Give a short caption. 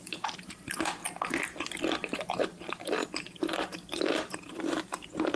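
Close-miked chewing and biting of raw peeled shrimp: a steady run of short, wet mouth clicks.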